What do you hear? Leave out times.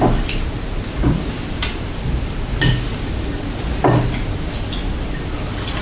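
Metal cutlery clinking against a dinner plate as chicken is cut with a fork and knife: about five sharp clinks spread out.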